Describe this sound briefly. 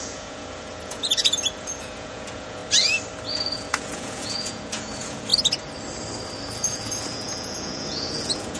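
Young Russian canaries chirping.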